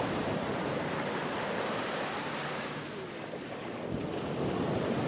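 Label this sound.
surf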